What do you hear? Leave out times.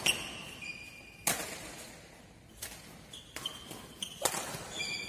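Badminton doubles rally.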